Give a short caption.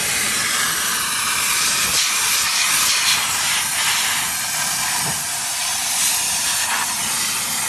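Chief Steamer 125 steam cleaner wand jetting steam into a car's inner fender well.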